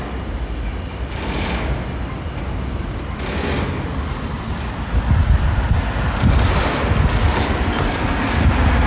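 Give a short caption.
Outdoor street ambience.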